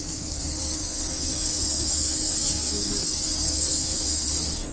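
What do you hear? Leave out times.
Endoscopy equipment running with a steady high hiss over a constant low hum; the hiss briefly drops out a few times.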